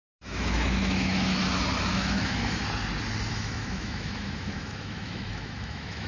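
Road traffic: a car going by, with tyre hiss and a low engine hum. It is loudest just after the start and fades slowly over the following seconds.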